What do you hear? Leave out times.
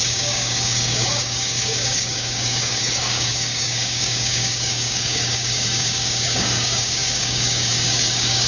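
A blueberry sorting and packing line running: conveyor belts and their electric gear motors give a steady machine hum with a low drone.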